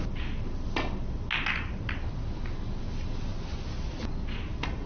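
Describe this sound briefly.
Hushed snooker-table ambience with a scattering of sharp clicks and knocks.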